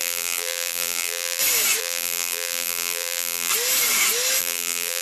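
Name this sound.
angle grinder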